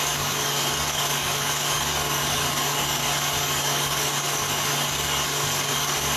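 Stand mixer running steadily at a raised speed, its wire whisk beating eggs into a foam on the way to soft peaks. A steady motor hum with a high whine over it.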